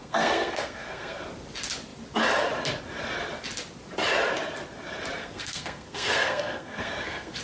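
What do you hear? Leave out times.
A woman breathing hard through repeated dumbbell squats.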